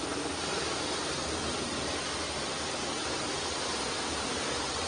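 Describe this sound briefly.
Steady hissing rush of grout-cleaning equipment at work on bathroom tile: water spray and vacuum suction.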